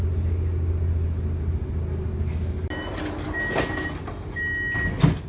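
Inside a diesel regional train: a steady low drone that drops away about two and a half seconds in, then three high steady beeps of the door warning with knocks and clunks from the sliding doors, the loudest a sharp thud near the end.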